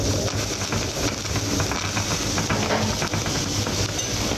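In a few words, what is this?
hiss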